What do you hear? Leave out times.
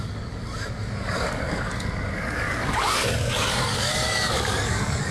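Traxxas Ford Raptor-R RC truck's brushless electric motor whining up and down in pitch as it accelerates and slides on wet asphalt, with tyre hiss.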